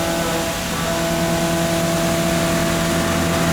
Fuying Rd., Xinzhuang Dist., New Taipei City - the voice of the factory
Sound from Factory, Traffic Sound
Zoom H4n +Rode NT4